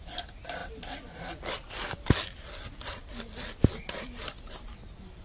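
Rohu fish being scaled against the blade of a boti, a floor-mounted curved knife: a run of short scraping strokes, about three a second, as the scales are rasped off. Two low knocks come in the middle.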